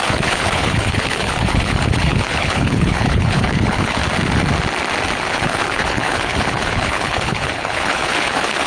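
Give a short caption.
Steady hiss of heavy rain falling, with low rumbles that come and go several times.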